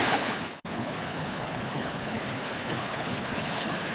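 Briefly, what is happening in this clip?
Steady noise of heavy rain and running water on a flooded street, with cars swishing through the standing water.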